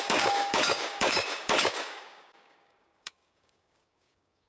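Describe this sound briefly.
Pistol shots from a 9mm Glock 48 fired at a steel target, each hit making the steel plate ring.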